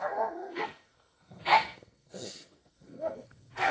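A dog barking, about five separate barks over four seconds, the first one drawn out longer than the others.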